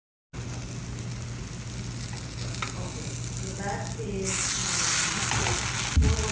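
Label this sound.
frying food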